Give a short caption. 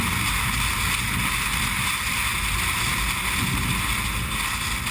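Race car engine running hard at speed, heard from inside the cockpit under heavy wind and road noise.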